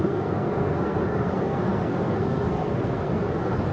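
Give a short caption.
Steady engine and tyre noise heard from inside a moving car.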